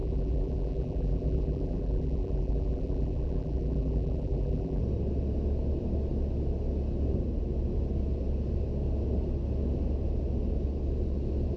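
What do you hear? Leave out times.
Steady road and engine rumble heard inside a car cruising on a motorway, heaviest in the deep bass.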